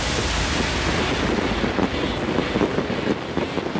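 Fireworks display going off as one continuous wash of bursts and crackle, with a deep rumble in the first second giving way to rapid, dense crackling.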